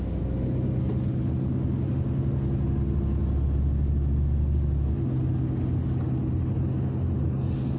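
Interior sound of a LiAZ 6213.22 articulated city bus under way: the engine and drivetrain hum steadily together with road noise. The low engine note changes about four and a half seconds in.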